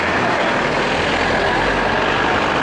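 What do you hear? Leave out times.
Red Uerdingen diesel railbus approaching and passing close by.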